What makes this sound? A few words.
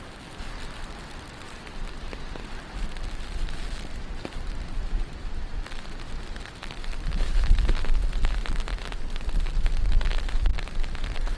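rain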